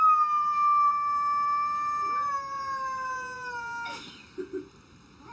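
Domestic cat giving one long, drawn-out yowl that slowly falls in pitch for about four seconds, then a short rising cry near the end, an alarmed yowl at a costumed figure outside the glass door.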